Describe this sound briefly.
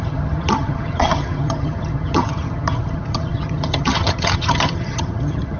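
A gray squirrel gnawing through a peanut shell close to the microphone.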